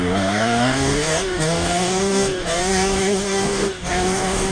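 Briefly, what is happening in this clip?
2022 KTM 125 SX two-stroke motocross bike running hard: the engine holds a steady pitch.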